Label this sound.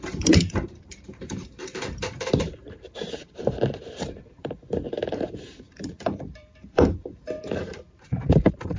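water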